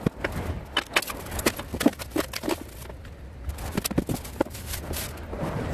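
Packaging handled while an oven-type air fryer is unboxed: cardboard flaps, styrofoam packing and a plastic bag rustling and crackling, with scattered knocks and bumps as the appliance is lifted out and set down on a wooden table.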